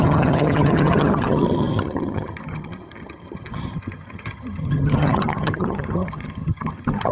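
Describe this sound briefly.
Scuba diver breathing through a regulator underwater.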